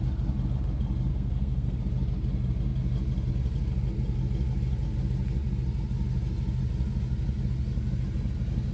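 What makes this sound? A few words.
car engine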